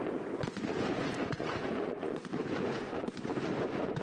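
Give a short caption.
Two Blackboxx 'Arena' 2-inch aerial shell batteries (category F4 fireworks) firing together.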